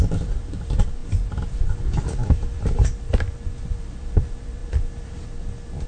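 Handling noise while working inside a desktop computer case: low rumbling thumps with scattered light clicks and taps, irregular, about two or three a second at most.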